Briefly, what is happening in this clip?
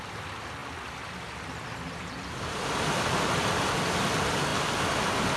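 Steady rushing of running stream water, stepping up in loudness a few times.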